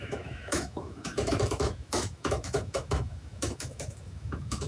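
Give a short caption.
Typing on a computer keyboard: quiet, irregular keystrokes, some in quick runs.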